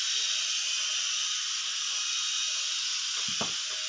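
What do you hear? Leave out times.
A power tool running continuously, a steady high hissing whine with a faint hum beneath it.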